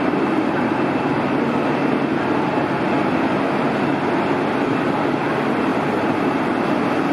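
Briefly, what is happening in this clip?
Double-deck regional train rolling past along the platform in an underground station hall, with a steady loud rumble of wheels on rail.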